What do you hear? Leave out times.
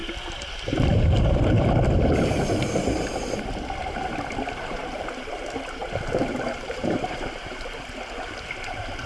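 Scuba regulator exhaust heard underwater.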